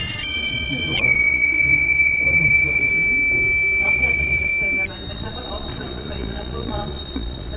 Salon Petra - happy birthday, almost
aufrey, die plastikblume des schreckens, leidet an stimmverlust. happy birthday knapp über der schwelle des zivilisationsrauschens
Berlin, Germany